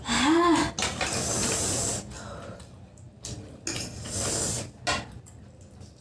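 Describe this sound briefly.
Eating sounds of two people having noodles: irregular slurping and chewing noises and utensils scraping and tapping on plastic plates.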